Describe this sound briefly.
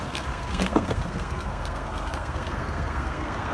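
Wind rushing over a phone microphone and tyre noise from a mountain bike towing a loaded trailer as it rolls downhill on pavement.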